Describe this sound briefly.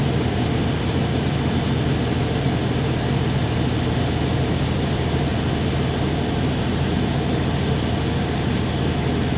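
Steady low rumble of a vehicle's cabin noise, even and unchanging throughout.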